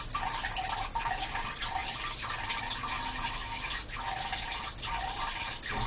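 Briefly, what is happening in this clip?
A Sphynx cat urinating into a toilet bowl.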